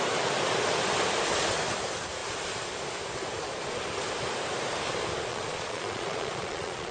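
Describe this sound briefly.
Sea surf washing over a rocky shore.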